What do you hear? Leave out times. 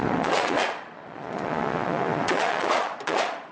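A steady rushing noise.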